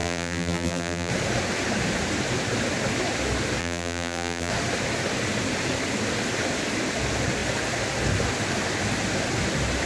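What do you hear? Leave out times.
Mountain stream water rushing steadily, an even wash of noise with no breaks.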